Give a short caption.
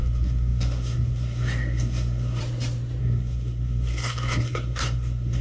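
Green painter's tape being peeled off a freshly painted board in short rips.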